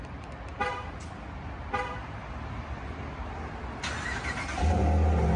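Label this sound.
truck engine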